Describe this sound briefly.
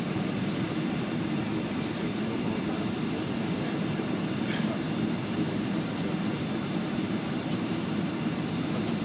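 Boeing 757 taxiing, heard inside the cabin.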